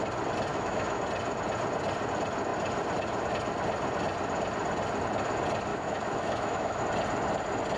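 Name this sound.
diesel locomotive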